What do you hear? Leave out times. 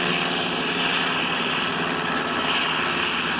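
Sikorsky UH-60 Black Hawk helicopter in flight, its rotors and twin turboshaft engines making a steady, dense noise that swells and eases slowly in loudness.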